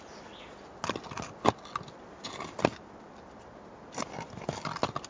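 Stones knocking and scraping against each other as they are lifted and set into a fire pit ring, with crunching of moss and soil: a few separate knocks, then a busier run of them near the end.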